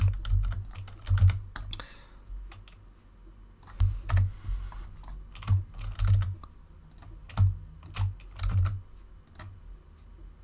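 Computer keyboard keys tapped in short, irregular runs of presses, each with a dull thud, with a lull about three seconds in.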